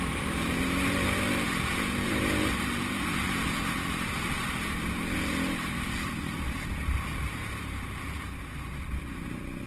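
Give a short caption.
Pit bike engine ridden on board, revving up and dropping back over and over through the gear changes, with wind hissing over the microphone. A couple of brief knocks come from the bike over bumps.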